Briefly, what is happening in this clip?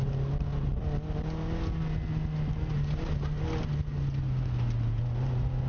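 Car engine heard from the open cockpit during an autocross run, its revs rising and falling over and over as the car accelerates and slows through the cones, with steady wind and road rumble underneath.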